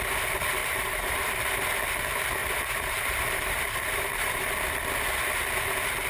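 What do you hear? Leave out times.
Motorcycle riding at steady cruising speed: the engine's even drone under a constant rush of wind on the microphone, with no change in speed.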